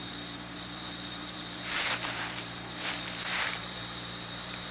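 Two brief rustling bursts in dry leaves and brush, about two seconds in and again about three to three and a half seconds in, over a steady low mechanical hum.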